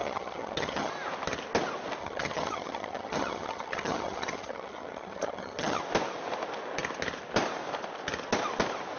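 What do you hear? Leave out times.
Fireworks display.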